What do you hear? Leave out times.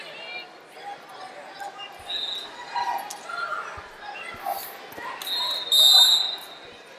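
Indistinct voices in a large wrestling hall, cut by short high referee whistle blasts.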